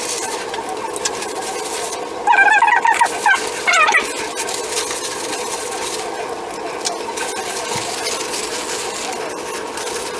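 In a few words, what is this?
animal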